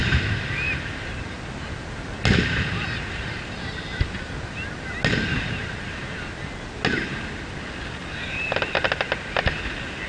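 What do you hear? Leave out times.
Distant aerial fireworks shells bursting.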